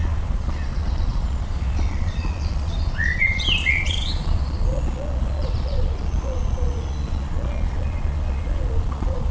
blackbird, evening - Köln, evening blackbird
"Stadtwald" park, Cologne, evening, may 29, 2008. - project: "hasenbrot - a private sound diary"